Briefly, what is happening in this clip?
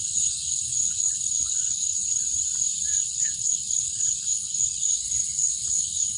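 A steady, high-pitched drone of insects, with scattered faint short chirps over a low rumble.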